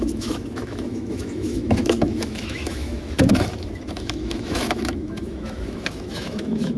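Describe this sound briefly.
Rustling and scattered clicks of a plastic jug of coolant being handled and its cap twisted off.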